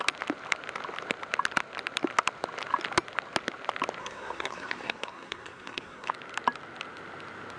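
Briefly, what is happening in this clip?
Heavy rain pouring down on a river and the wet ground and trees around it: a dense steady hiss speckled with many sharp, close drop hits.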